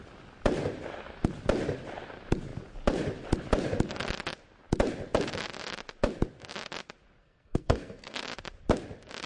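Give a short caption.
A 209-shot Category 2 firework barrage cake firing a rapid, uneven string of shots, each a sharp bang with a short decaying tail.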